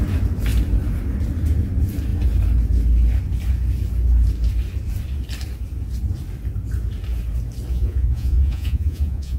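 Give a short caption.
Tint brush and comb working hair dye through dye-coated hair: faint soft brushing and sticky strokes with scattered light clicks over a low rumble.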